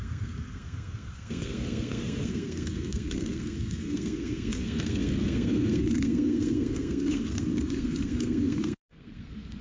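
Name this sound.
tinder blowing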